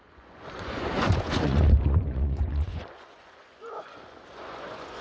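Water-slide rider plunging out of the slide into the splash pool: water rushing and a big splash, loudest about one and a half seconds in, then water churning. A brief voice sounds near the end.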